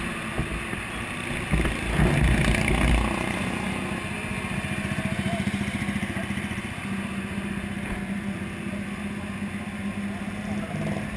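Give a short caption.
Racing kart engine running at low revs as the kart rolls in.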